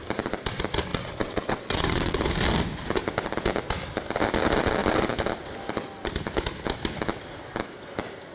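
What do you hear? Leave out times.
Fireworks fired from ground-level launch racks a few metres away: a dense, continuous barrage of launch bangs and crackling.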